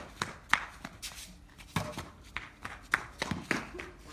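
Slippers slapping on paving tiles as children run, a quick irregular patter of about three or four slaps a second.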